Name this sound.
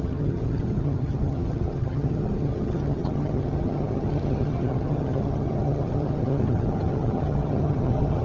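traffic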